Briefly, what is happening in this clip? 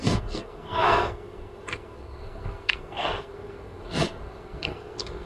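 A woman blowing out hard and sniffing from the burn of very spicy food.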